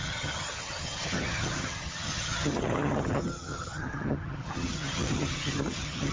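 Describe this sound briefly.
Wind buffeting a helmet-mounted action camera's microphone, mixed with bike tyres rolling over an asphalt pump track. The noise is loud, steady and deep, with no clear tone.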